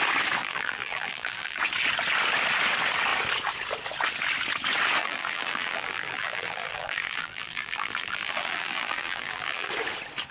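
Water splashing and trickling through a perforated fish basket as it is dipped and rocked in shallow paddy water, coming in repeated swells with small knocks. The basket holds small fish.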